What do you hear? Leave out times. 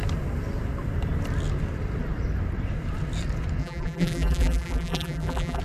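Water slapping and lapping against a moving fishing kayak's hull, with a steady low wind rumble on the microphone. A few short, louder splashes come through at intervals.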